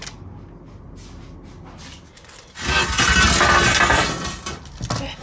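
Metal baking tray scraping across the brick floor of a wood-fired oven. A loud, rough scrape lasts about a second and a half, starting about two and a half seconds in, with light clinks and knocks of the tray around it.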